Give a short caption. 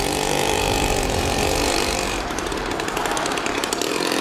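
Suzuki JR50's small two-stroke single-cylinder engine revving up and down as the bike is ridden on a test ride.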